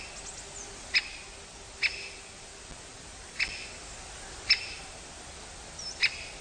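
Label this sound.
woodpecker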